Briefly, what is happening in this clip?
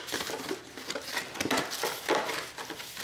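Packaging and camera accessories being rustled and handled while a box is unpacked, with many small clicks and knocks.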